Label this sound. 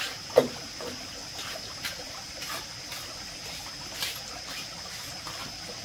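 trowel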